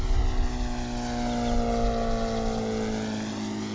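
Engine and propeller of a radio-controlled scale model Fairchild PT-26 on a low pass, the pitch falling steadily as it goes by and the sound slowly fading. A low rumble sits under it for the first three seconds.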